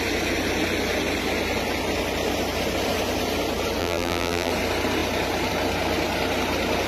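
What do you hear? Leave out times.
Steady rushing of fast-flowing floodwater running through a residential street, with a constant low rumble underneath.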